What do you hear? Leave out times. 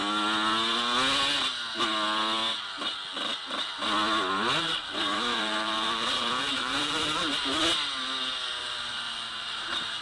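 Off-road motorcycle engine revving as it is ridden, its pitch climbing and dropping back over and over as the rider works the throttle and gears.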